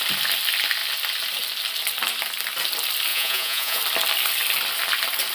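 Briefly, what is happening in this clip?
Sliced onions, potatoes and green chillies sizzling in hot oil in a kadai, stirred with a metal spatula that clicks and scrapes against the pan.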